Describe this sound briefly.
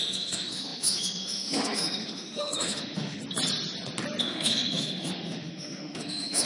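Sneakers squeaking on a hardwood basketball court in short, high chirps, many times over, with a few sharp thuds and faint voices in the gym.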